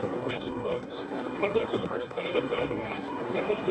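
Indistinct talk from a car radio playing inside a moving car's cabin, over steady road noise.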